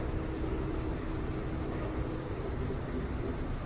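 Steady rumble and rail noise of a moving Amtrak passenger car, heard from inside the car, with a faint steady hum that drops away about two and a half seconds in.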